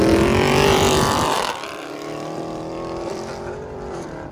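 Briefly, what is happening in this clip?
1988 Toyota Supra MK3's 7M-GE straight-six revving hard under full-throttle acceleration, its note climbing.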